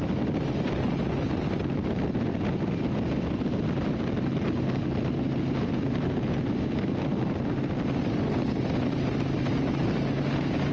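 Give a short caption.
Harley-Davidson Iron 883 Sportster's 883 cc V-twin through a Vance & Hines exhaust, running steadily at a road speed of just over 50 mph, with wind rushing over the microphone.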